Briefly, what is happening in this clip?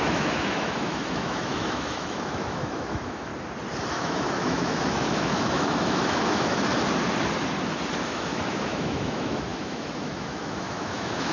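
Ocean surf: small waves breaking and washing up the shore.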